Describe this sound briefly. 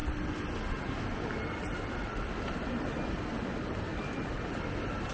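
Busy city street background: a steady low rumble of traffic.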